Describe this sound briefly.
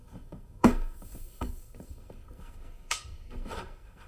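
Handheld manual can opener being cranked around the rim of a metal food can.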